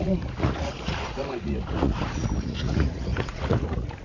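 Wind on the microphone and small waves lapping against the side of a boat, a steady low rumble with a few faint knocks.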